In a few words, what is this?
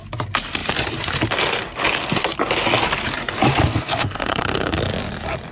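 packing paper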